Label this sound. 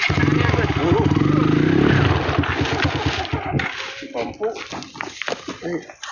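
motorcycle engine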